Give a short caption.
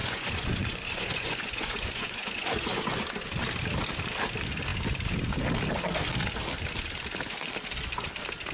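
Mountain bike riding down a rocky singletrack trail: an uneven low rumble from the tyres that swells and fades, with many small rattles and knocks from the bike over stones.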